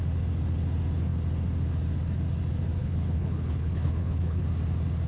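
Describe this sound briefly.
Steady low rumble of a Stadler Citylink tram-train heard from inside the passenger cabin, running at about 75 km/h and picking up speed.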